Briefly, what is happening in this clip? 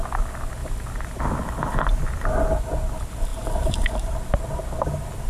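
Flowing stream water heard from a camera submerged on the streambed: a steady low rumble with many scattered small clicks and ticks.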